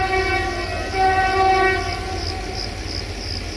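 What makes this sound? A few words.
train horn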